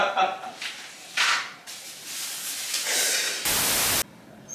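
TV static transition effect: a hiss swells, then turns into a loud burst of white-noise static about three and a half seconds in that cuts off abruptly after about half a second. A short swish comes about one and a half seconds in.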